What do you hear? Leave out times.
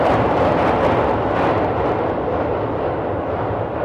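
Train crossing a steel truss railway bridge.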